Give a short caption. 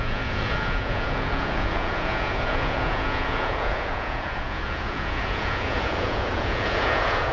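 Airbus A330-300's twin turbofan engines at take-off power, as the airliner makes its take-off roll and climbs away. A loud, steady jet roar runs throughout.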